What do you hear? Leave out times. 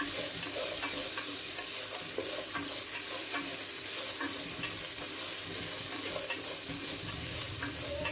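Sliced onions sautéing and sizzling in hot oil in a stainless steel pan, with a steady hiss, while a metal spoon stirs them, scraping and clicking against the pan now and then.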